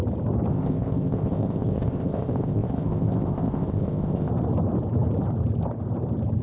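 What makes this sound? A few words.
ocean waves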